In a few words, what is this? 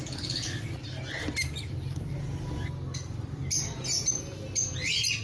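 lovebird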